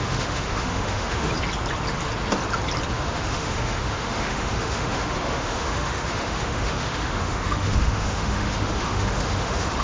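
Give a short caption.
Steady rushing, trickling water.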